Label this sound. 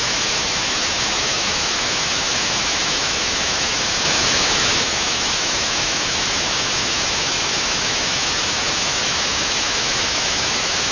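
static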